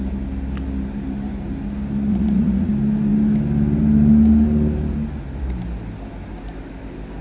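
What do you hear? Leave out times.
A motor vehicle's engine running with a steady low hum.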